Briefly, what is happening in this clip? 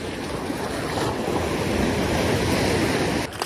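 Sea waves washing against shoreline rocks, with some wind on the microphone.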